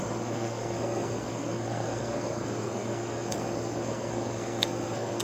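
Steady background hiss with a low hum, like a fan or room noise picked up by the microphone. Three faint short clicks come in the last two seconds.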